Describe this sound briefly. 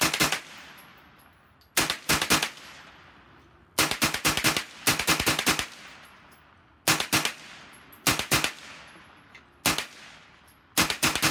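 Gunfire from a Colt AR-pattern 9mm carbine.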